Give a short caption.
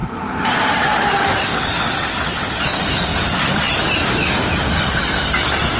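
An SBB electric locomotive and a long train of covered freight wagons pass close by: a loud rush of wheels on rail with the clickety-clack of wheels over the rail joints.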